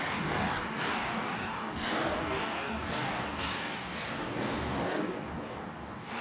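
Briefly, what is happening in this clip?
Footsteps and knocks on the steel floor and grating of a dredger's engine room, many short thuds over a steady mechanical hum.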